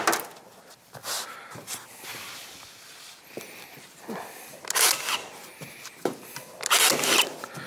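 A cordless staple gun firing staples through carpet into a board panel: three sharp shots, one at the start and two more about five and seven seconds in, with faint rustling of the carpet being handled between them.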